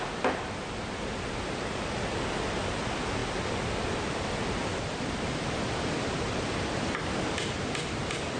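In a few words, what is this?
woodworking blows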